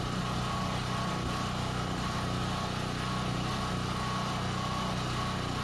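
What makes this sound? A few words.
nail gun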